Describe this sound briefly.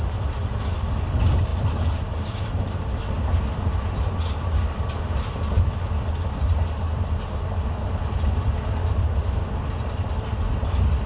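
New Tram rubber-tyred automated guideway train running, heard from inside the car.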